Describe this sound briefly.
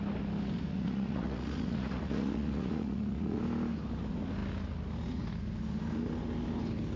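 Can-Am ATV engine running while riding, its pitch wandering with the throttle.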